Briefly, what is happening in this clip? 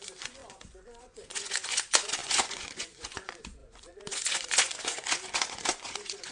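Foil wrappers of Panini Prizm retail card packs being torn open and crinkled by hand, one pack after another.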